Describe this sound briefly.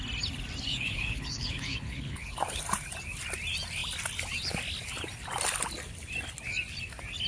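Many small birds chirping and twittering.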